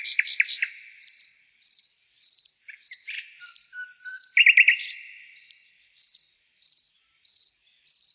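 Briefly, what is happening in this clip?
Garden birds singing and calling.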